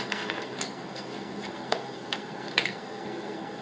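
A few scattered light clicks and taps of small hard objects, irregular and about half a second to a second apart, the sharpest one a little before two and a half seconds in.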